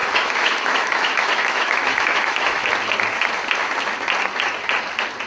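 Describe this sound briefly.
Audience applauding.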